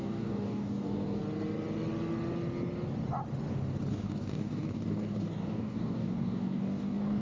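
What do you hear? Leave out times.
A continuous stream of motorcycles riding past, one engine after another accelerating with its note rising, overlapping into unbroken engine noise.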